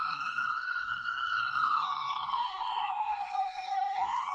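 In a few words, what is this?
siren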